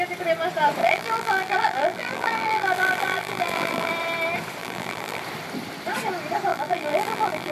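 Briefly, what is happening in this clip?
People's voices chattering and exclaiming as the KABA amphibious bus climbs out of the lake onto land.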